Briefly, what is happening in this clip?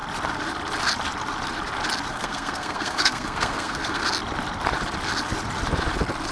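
Mountain bike rolling over grass and fallen leaves on singletrack: steady tyre noise and rattle from the bike.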